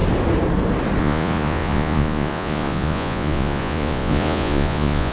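Wind buffeting the microphone in a steady, gusty rumble over the rush of river water running over rocks.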